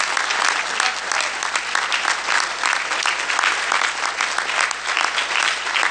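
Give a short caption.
Large audience applauding: a steady wash of clapping.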